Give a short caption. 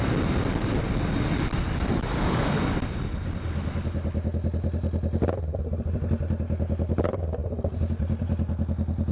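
Kawasaki Vulcan S 650 parallel-twin motorcycle engine and exhaust.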